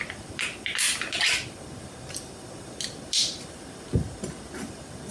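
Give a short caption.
Plastic vegetable stock pot being opened by hand: its peel-off lid and tub crackling and clicking in a string of short, sharp bursts.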